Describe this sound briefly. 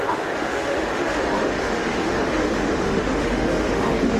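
Narrow-gauge steam train of the Isle of Man Railway running along the line: a steady rumble and clatter of the wheels on the rails.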